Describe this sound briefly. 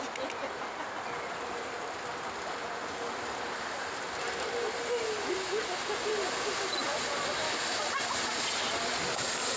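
The SNCF 241P17, a 4-8-2 compound steam locomotive, passing close by with steam hissing.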